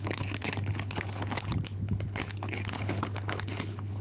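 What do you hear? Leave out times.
Plastic snack packaging crinkling continuously as it is handled: an opened pouch of potato sticks and the small packets inside being rustled, over a steady low hum.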